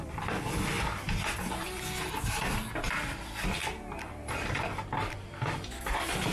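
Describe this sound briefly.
A cardboard product box being opened and handled: irregular papery rustles and scrapes of the flaps, with light clicks and knocks as the pump bottles inside shift.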